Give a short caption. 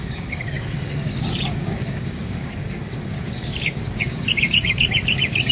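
Several birds chirping and calling on and off.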